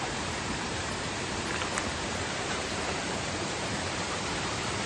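Mountain creek running over rocks: a steady rush of water, with one faint click about two seconds in.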